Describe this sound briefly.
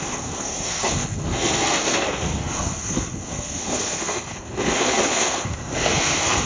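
Wind rushing over the microphone of a camera riding down a snow slope, mixed with the hiss of edges scraping across the snow.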